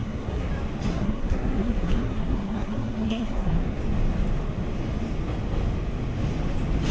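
Hanshin 8000 series electric train running, heard from inside the passenger car: a steady low rumble of wheels on rail and running gear, with a few faint clicks.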